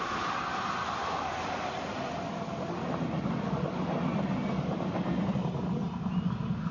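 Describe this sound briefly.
DB Class 218 V12 diesel locomotive hauling a passenger train past.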